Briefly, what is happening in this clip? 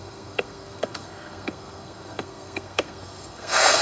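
Stylus tip tapping and clicking on an iPad's glass screen while handwriting a label.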